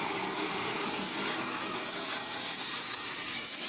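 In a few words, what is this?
model jet engine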